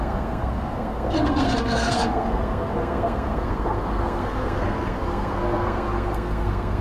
Risiera di San Sabba, Trieste, Italy - front door to the prison cells - squeaks ...